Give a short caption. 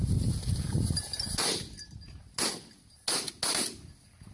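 Shotguns fired several times.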